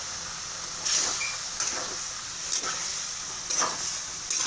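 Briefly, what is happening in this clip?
Chicken masala sizzling as it fries in a kadai.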